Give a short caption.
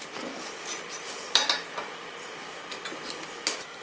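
Steel rod-end joints, nuts and a steel tie rod clinking and tapping as they are handled and fitted to a steering arm at the wheel hub, in irregular, scattered knocks.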